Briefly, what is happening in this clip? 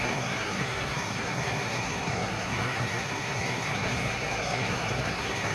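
Engine of a harbour motor launch running steadily, heard from on board the boat.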